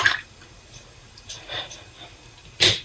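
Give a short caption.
Small clicks and taps of a small ink bottle and its screw cap being handled on a tabletop.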